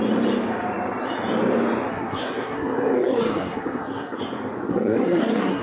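Street traffic: a rush of passing vehicles that swells and fades several times and is loudest a little past halfway.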